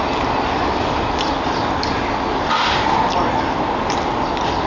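Steady background room noise, with one short, sharp sound a little past halfway through.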